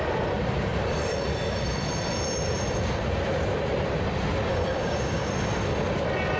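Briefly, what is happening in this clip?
Union Pacific freight train rolling past, a long string of open-top gondola cars giving a steady roar of wheels on rail.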